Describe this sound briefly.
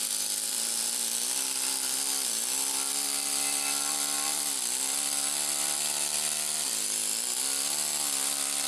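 Pneumatic stone-carving hammer driving a chisel into limestone: a continuous rapid buzzing whose pitch wavers up and down, over a strong hiss.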